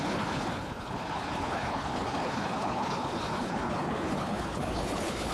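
Street traffic at an intersection, with a city bus driving past close by. Near the end a low rumble and a rising whine come in as an articulated tram rolls through the junction.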